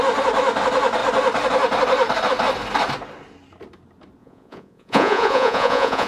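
Nissan Micra K11's four-cylinder petrol engine being cranked on the starter for about three and a half seconds, then cranked again about four and a half seconds in, when it catches and keeps running more quietly after the starter lets go. The engine was flooded and is firing on leftover fuel with the fuel pump disabled.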